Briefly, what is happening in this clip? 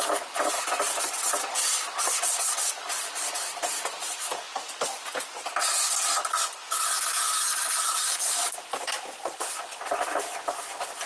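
Stripped finish being scraped and scrubbed off a teak veneer top, softened by paint stripper: irregular scraping strokes and small clicks of the scraper.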